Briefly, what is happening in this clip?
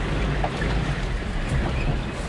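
A vehicle driving: steady engine and road rumble with a few light knocks and rattles.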